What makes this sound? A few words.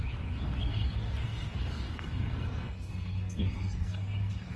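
bird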